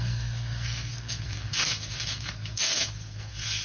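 Shovel scraping across a concrete floor as it digs into a pile of loose dirt: a short scrape a little before two seconds in, then a longer, louder one near three seconds.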